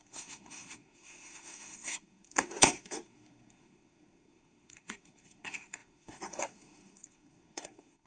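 A cardboard sleeve scraping and rustling as a frosted plastic cassette is slid out of it, with a sharp cluster of plastic clacks just under two and a half seconds in. Scattered light clicks follow as the bare cassette is handled on a wooden table.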